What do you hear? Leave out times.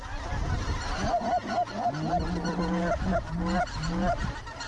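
A flock of greater white-fronted geese (specklebellies) calling overhead: many overlapping short, high, arched yelps mixed with lower, longer notes, over a steady low rumble.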